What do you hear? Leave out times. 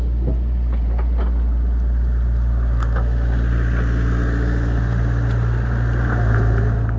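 Mini excavator's diesel engine running steadily with a deep hum, over the rush of muddy water pouring through a breach in a beaver dam.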